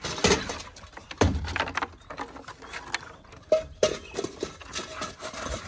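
Dog pushing and tipping its stainless steel water bowl, the metal bowl clanking and scraping against wooden pallets in a series of sharp knocks with rattling between them.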